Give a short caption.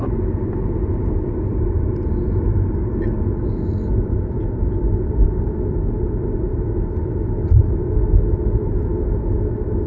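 Jet airliner cabin noise while taxiing: the engines' steady hum at low power over a constant rumble.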